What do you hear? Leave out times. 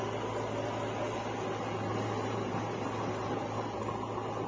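Vehicle engine running steadily at an even speed while driving, a constant drone with a strong low hum.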